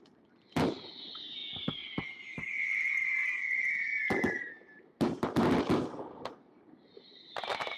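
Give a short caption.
Fireworks finale: sharp aerial shell bangs in clusters.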